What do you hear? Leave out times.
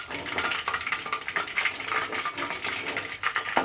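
Chicken pieces deep-frying in hot oil, sizzling steadily, with repeated scrapes and knocks of a spoon against the pan as the fried pieces are lifted out.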